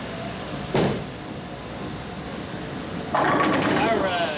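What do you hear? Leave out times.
Tenpin bowling: a ball is rolled down the lane and crashes into the pins.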